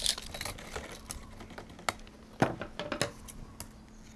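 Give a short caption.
Plastic baling straps being handled and bent over on a woven basket: scattered sharp clicks, taps and crinkles.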